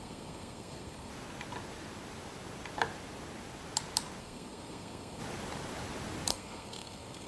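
Computer mouse buttons clicking: a few single sharp clicks and two quick double-clicks, about four and six and a half seconds in, over a faint steady hiss.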